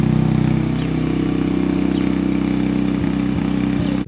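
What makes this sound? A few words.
puppies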